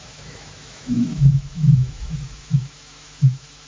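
A man's low, muffled closed-mouth hums close to the microphone: a string of about six short 'mm' sounds from about a second in until shortly before the end.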